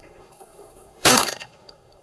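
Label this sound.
shotgun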